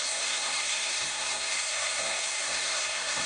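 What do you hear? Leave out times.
East Broad Top Mikado (2-8-2) steam locomotive #15 standing under steam, with a steady hiss of escaping steam and a whine from its auxiliaries.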